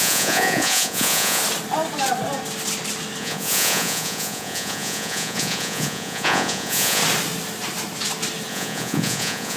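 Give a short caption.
Muffled voices of firefighters talking through breathing-apparatus face masks, broken by irregular short hisses and knocks, with a faint steady tone underneath.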